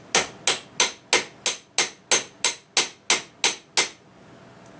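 Ball-peen hammer tapping the end of a steel shaft's square post in a steady rhythm, about three ringing blows a second, peening the post over to lock a new steel cross-feed gear onto it. The blows stop about four seconds in, followed by a faint clink.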